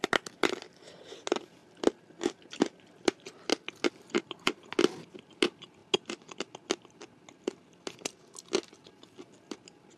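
Close-miked crunchy chewing of a shortbread cookie spread with Uzbek blue clay paste: a run of sharp, irregular crunches, several a second, thinning out near the end.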